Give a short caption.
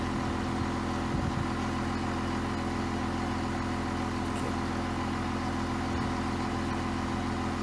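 International DT466 7.6-litre straight-six turbo diesel idling steadily.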